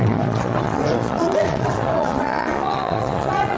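Indistinct voices and chatter from people in a large hall, with a single sharp thump a little under one and a half seconds in.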